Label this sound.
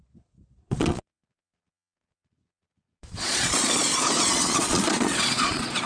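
RC camera buggy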